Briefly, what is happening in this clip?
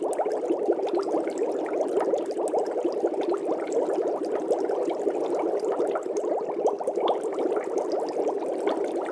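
Air bubbles bubbling steadily in an aquarium fish tank: a dense, even crackle of small bubbles with no pauses.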